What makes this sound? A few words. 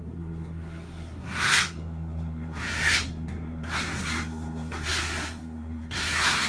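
trowel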